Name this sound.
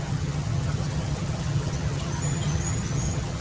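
ambient noise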